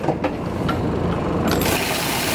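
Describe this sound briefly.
Cummins coin-counting machine counting a batch of loose change: coins clattering and rattling through the mechanism.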